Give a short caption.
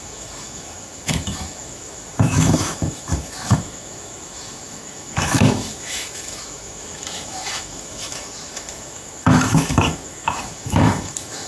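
A woven bamboo rice basket with a wooden rim being handled: a few separate light knocks and clacks of bamboo and wood, with short rustles.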